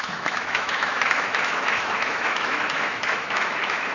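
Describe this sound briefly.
Audience applauding.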